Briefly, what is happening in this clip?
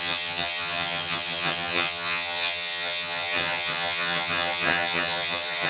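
Electric hand mixer running steadily, its beaters whirring and clinking against a glass bowl as they cream butter, sugar and egg toward a foamy batter.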